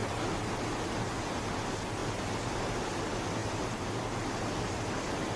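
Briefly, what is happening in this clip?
Steady, loud rush of the huge volume of water pouring over Niagara Falls, an even wash of noise with no breaks.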